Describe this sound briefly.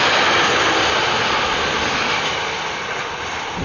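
Container freight train's wagons rolling past at close range.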